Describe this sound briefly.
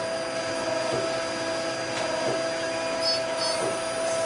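CNC lathe running and cutting metal: a steady high whine of spindles and drives over the hiss of cutting. The pitch of the whine shifts several times as the machine changes operation.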